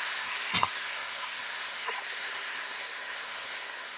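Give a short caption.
Hot caramelised sugar and ghee sizzling as milk-soaked semolina is poured into the pan.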